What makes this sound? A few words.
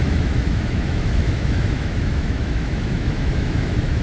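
wind and rain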